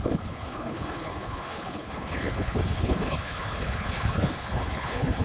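Steam vent of a hot mud pot rushing and sputtering in a steady low rumble that grows louder about halfway through, with wind on the microphone.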